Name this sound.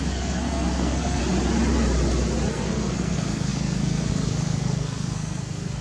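vehicle engine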